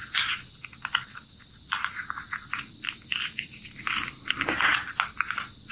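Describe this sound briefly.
Kami origami paper folded into a small model, handled and pressed between fingers: faint, irregular crinkles and crackles of paper.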